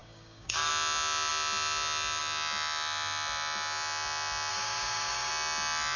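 Wahl Magic Clip hair clippers switched on under a second in and running with a steady electric buzz.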